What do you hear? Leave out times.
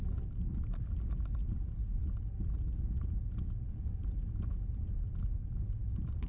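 Car driving along city streets: a steady, deep rumble of road and engine noise, with light knocks and rattles now and then.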